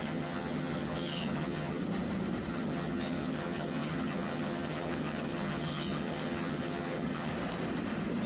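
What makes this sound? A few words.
ambience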